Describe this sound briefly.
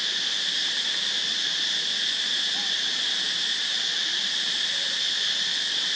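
Steady insect chorus, a constant high-pitched drone with a fainter lower band beneath it, holding at an even level without a break.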